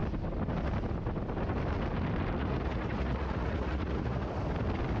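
Speedboat running at speed, the wind rushing and buffeting steadily against the microphone over the drone of the engine and the hull on the water.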